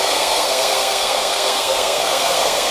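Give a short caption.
Shaper Origin handheld CNC router running steadily while it routes wood, an even rushing noise.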